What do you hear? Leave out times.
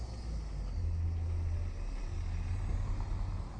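Street traffic: a car passing by.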